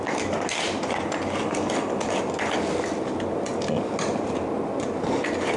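Wooden pepper mill grinding black pepper over a metal tray: quick runs of small crackling clicks as the mill is twisted, with a couple of louder knocks about four seconds in as the tomato halves are handled on the tray.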